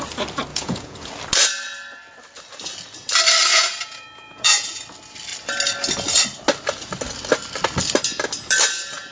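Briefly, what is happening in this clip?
Farmyard chickens clucking in short calls, mixed with frequent metallic clinks and knocks.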